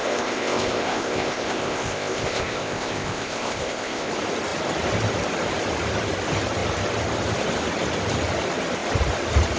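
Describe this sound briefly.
Steady rain falling on corrugated metal roofing and a wet yard, a dense even hiss.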